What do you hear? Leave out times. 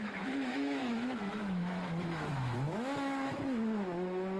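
Rally car engine revving hard through a stage corner.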